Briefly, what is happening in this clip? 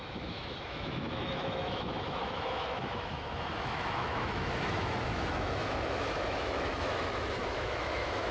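Boeing 777's GE90 jet engines on the landing rollout.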